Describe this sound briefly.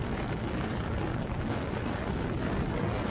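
Steady, loud noise of a vehicle on the move, with no clear engine note standing out.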